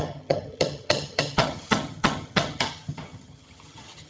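Hammer striking repeatedly in quick, even blows, about three a second, about a dozen in all, stopping about three seconds in.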